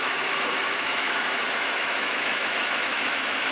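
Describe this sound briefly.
Forklift engine running steadily.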